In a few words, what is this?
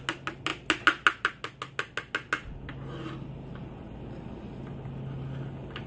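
spoon and pan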